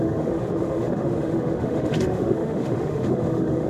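Steady engine and tyre drone heard inside a car's cabin while cruising, with one brief faint click about two seconds in.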